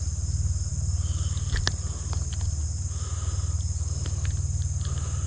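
Steady insect chorus over a low rumble, with a single sharp click about one and a half seconds in.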